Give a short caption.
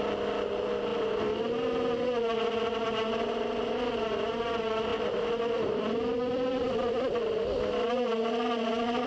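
FPV racing quadcopter's motors and propellers whining loudly in flight, the pitch repeatedly dipping and rising as the throttle changes through turns.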